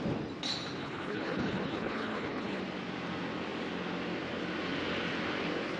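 Busy street ambience with a motor vehicle's engine running steadily close by, and a single sharp click less than half a second in.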